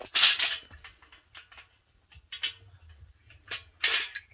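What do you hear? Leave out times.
Clinks, clacks and rattles of a folding steel mesh tire-mounted table being unfolded and hooked onto a Jeep tire.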